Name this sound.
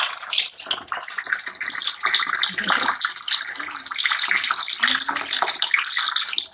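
water tap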